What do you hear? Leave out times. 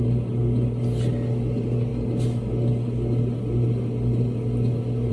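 Electric pottery wheel motor running steadily, a low even hum, as wet clay spins on the wheel head.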